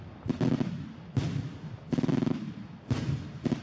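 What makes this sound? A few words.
fireworks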